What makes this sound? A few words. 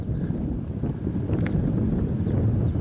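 wind noise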